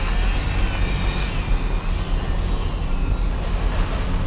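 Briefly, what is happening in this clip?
Steady road noise of a moving car heard from inside the car: a continuous low rumble with an even hiss above it.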